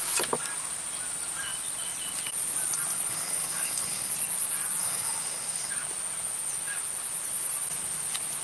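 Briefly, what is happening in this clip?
Insects trill steadily and high-pitched, with a rapid pulse. A few sharp knocks and clicks cut across it: a large knife cutting limes on a wooden chopping block, and a spoon working in a small bowl. The loudest click comes late.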